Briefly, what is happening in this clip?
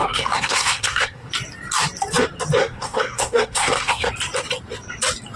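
Close-up chewing of crisp potato chips mixed with rice: many sharp, irregular crunches one after another.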